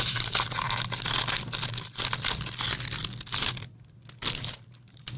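Baseball card pack wrappers being torn open and crinkled by hand, in irregular crackling spurts. There is a pause of a second or so about three and a half seconds in.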